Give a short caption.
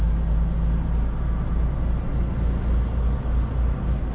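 Inside the cab of a moving DAF truck: steady low drone of the diesel engine and road noise.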